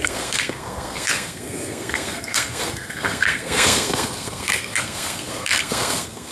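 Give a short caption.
Small die-cast toy cars lightly clicking and clacking against one another at irregular moments as a hand pushes them into a row, with soft rustling of the fabric they stand on.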